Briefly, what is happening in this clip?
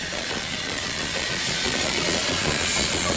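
Small blue saddle-tank steam locomotive and its carriage passing slowly.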